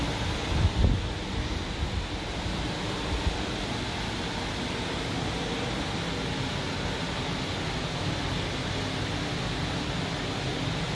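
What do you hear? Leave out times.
Steady hum and hiss of a shop's air conditioning.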